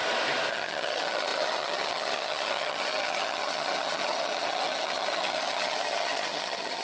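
Razor drift kart's electric drive motor and chain running steadily under throttle, a steady whine over a rushing noise, fed over 30 volts from a homemade 18650 lithium-cell pack in place of its stock 24-volt batteries. It eases off near the end, the whine falling in pitch.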